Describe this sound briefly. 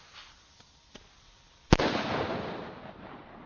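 A 13 g firework rocket launching with a brief rushing whoosh.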